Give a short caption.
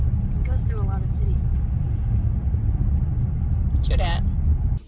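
Loud, steady low rumble of road noise inside a moving car's cabin, with two brief snatches of a voice.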